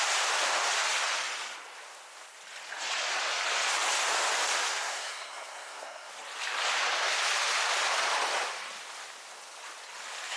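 Small waves breaking and washing up the shore: four rushing swells, each about two seconds long, about every three and a half seconds.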